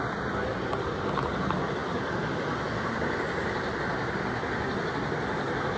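Model trains running on a large layout: a steady low din with no clear starts or stops.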